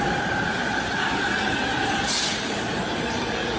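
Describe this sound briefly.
Yellow-striped JR Chuo-Sobu Line local electric train moving along the platform: a steady rumble of wheels and running gear, with a motor whine that slowly rises in pitch as the train picks up speed.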